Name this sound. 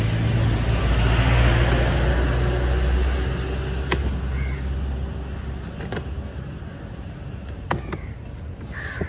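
vehicle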